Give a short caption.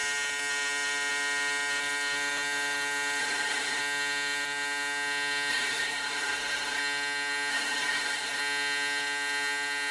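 AC TIG welding arc on aluminium, a loud steady buzz, laying stitch welds on an aluminium tank.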